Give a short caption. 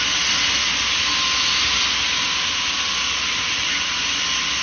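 Steady noise of woodworking machinery running, changing abruptly in character a few times.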